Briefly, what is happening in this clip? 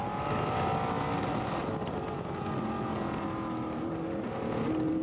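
1966 Corvette race car's V8 engine at racing speed, heard from the driver's seat of the open car.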